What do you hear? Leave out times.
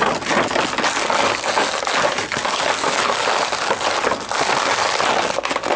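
Action-figure packaging being handled and opened up close: steady rustling and crinkling with many small crackles and clicks.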